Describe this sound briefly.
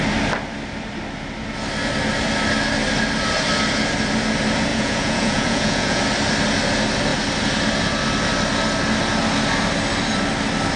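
Powered woodworking saw machine running and sawing a wooden cant into boards.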